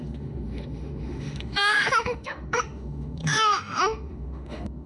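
A baby squealing and babbling happily: two high-pitched squeals, one about two seconds in and a louder one about three and a half seconds in, with a short sound between them.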